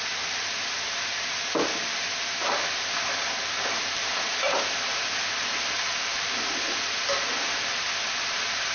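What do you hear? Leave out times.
Chopped vegetables (red onion, courgette, peppers) sizzling with a steady hiss in a stainless steel frying pan as they are quickly browned. A wooden spoon stirs them, knocking against the pan now and then.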